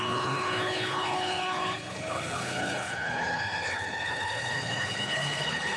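A loud horn blast of several steady tones lasting about two seconds. It is followed by a siren wailing, rising slowly in pitch and falling again, over the rumble of demolition derby car engines and crowd noise.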